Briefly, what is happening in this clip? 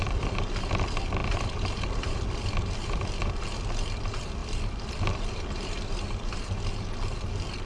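Steady wind on the microphone and tyre noise from a bicycle riding along a paved path, heaviest in the low rumble.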